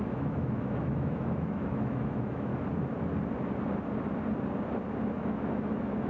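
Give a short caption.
Sevtec Scout Twin hovercraft's engine and propeller running steadily at constant speed while it travels across water and thin ice.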